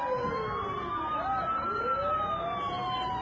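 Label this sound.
siren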